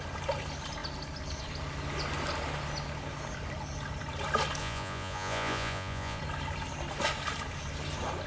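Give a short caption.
Small waves of Lake Victoria lapping and trickling against the shore.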